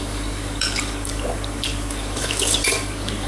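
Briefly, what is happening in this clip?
Metal spoons clinking and scraping against glass bowls of rice porridge in short, scattered clicks, a few ringing briefly, with chewing, over a steady low hum.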